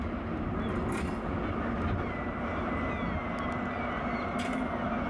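Class 43 HST diesel power car running as the train draws slowly past on curved track, a steady engine tone under a steady rumble. A thin high squeal from the wheels on the curve comes and goes, with a couple of sharp clicks over the rails.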